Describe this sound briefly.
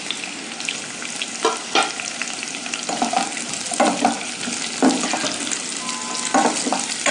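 Chopped onion sizzling in hot oil in a kadhai, stirred with a spatula that clacks and scrapes against the pan.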